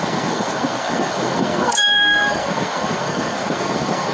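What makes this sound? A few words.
tone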